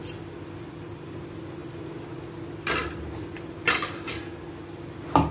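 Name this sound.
spoon and bowl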